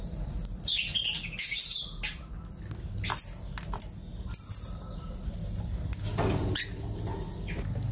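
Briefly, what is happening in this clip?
Caged lovebirds chattering: a run of sharp, high chirps and short screeches, coming in quick clusters with brief quieter gaps between.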